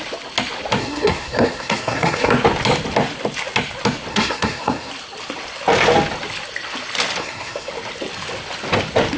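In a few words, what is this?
knocking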